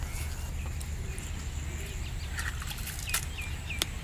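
A bird chirping: a short run of about four quick, falling notes a little past three seconds in. Under it is a steady low rumble, and a few sharp clicks.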